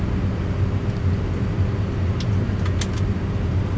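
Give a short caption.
Steady low drone inside an Airbus A320's cabin while it taxis: the idling jet engines and cabin air system.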